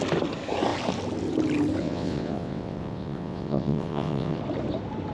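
A magnet-fishing rope and magnet handled over the side of a small boat: a burst of splashing and rope noise in the first half-second, then water lapping around the hull, with a single knock about three and a half seconds in.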